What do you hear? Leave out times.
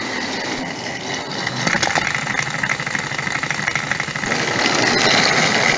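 Battery-powered TrackMaster Thomas toy engine whirring along plastic track.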